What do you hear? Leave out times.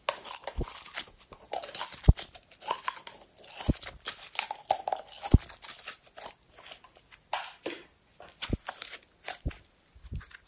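Glossy pink glitter slime pulled from its plastic cup and squeezed and stretched by hand, giving irregular sticky pops and crackles.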